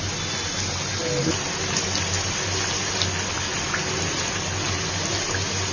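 Oil sizzling steadily in a kadai as mathri-style flour crackers deep-fry, the oil running a little too hot, with a few scattered light ticks.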